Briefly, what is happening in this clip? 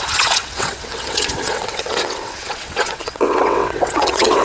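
Shallow muddy water splashing and sloshing irregularly as hands and bare feet move through it.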